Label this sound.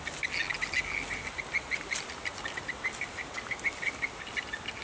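bird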